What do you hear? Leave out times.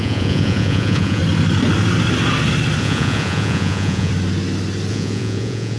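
Pickup truck engine starting abruptly and running, revving up and down as the truck pulls away over grass and drives off.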